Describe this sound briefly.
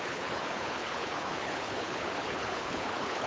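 Snowmelt stream running, a steady rush and babble of flowing water.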